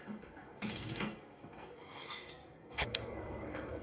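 Skillet set on a gas stove and the burner lit: a brief clatter about a second in, a sharp igniter click just after three seconds, then the steady hiss of the gas flame.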